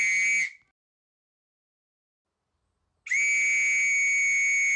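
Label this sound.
whistle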